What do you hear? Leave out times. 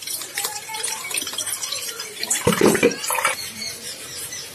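Thick blended star fruit pulp and juice poured from a plastic blender jar into a steel mesh strainer, splashing and dripping through with small clinks.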